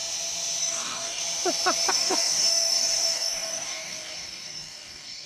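Small toy quadcopter's motors and propellers whining steadily as it hovers close by, then fading as it flies away, about three to four seconds in.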